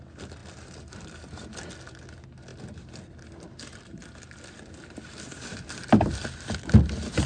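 Plastic zip-top bag crinkling and rustling as a hand grips the bagged oil filter of a 6.7 Cummins diesel and works it loose from its housing. Louder rustles and a couple of knocks come near the end as the filter comes free.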